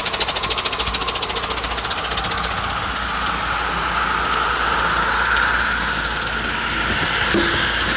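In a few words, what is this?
steam engine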